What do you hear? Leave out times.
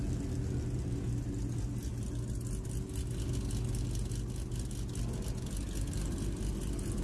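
A classic racing car engine running loudly and steadily at a constant pitch.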